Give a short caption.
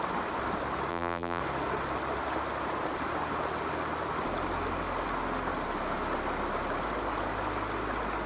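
Shallow river running steadily over rocks, an even rushing of water.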